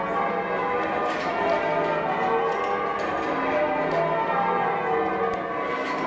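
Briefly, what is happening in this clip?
Change ringing on a ring of church tower bells, mostly cast by Thomas Rudhall in 1773, with a tenor in D, heard from the ringing chamber below. The bells strike in continuous rounds of changes, overlapping and ringing on. The uploader calls the bells heavy going and oddstruck.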